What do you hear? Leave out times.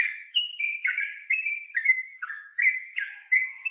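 Yellow-vented bulbul singing.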